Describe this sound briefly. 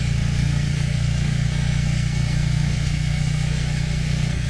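KTM 790 Duke's LC8c parallel-twin engine with its stock exhaust, heard onboard while riding.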